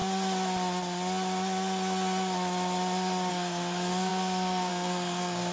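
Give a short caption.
STIHL MS 192 TC-E two-stroke top-handle chainsaw running at high revs, its chain cutting into a pine burl turning on a lathe. The engine note holds steady but dips briefly a few times as the chain bites into the wood.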